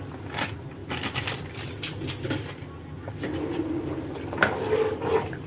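A metal ladle stirring milk in a metal pot, with scattered clicks and knocks as it strikes and scrapes the pot's sides. It opens with a short burst as the falooda mix is poured into the milk.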